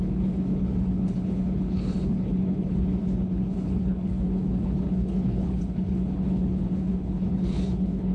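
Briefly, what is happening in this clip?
Airbus A320 cabin noise while rolling out on the runway after landing: a steady, loud engine and rolling drone with a constant low hum, and a few faint ticks.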